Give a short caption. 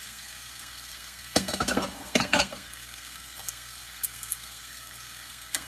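Salmon fillets frying in butter in a frying pan: a steady sizzle.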